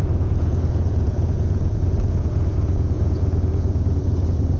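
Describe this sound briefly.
Harley-Davidson Softail's V-twin engine running steadily while the motorcycle cruises, heard from the seat with wind noise.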